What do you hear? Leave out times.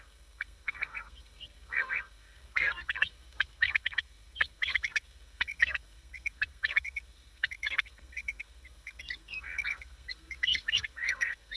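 Common quail calls played as a hunters' lure recording to draw quail in for netting: rapid clusters of short, sharp, scratchy notes repeating without pause, over a steady low hum.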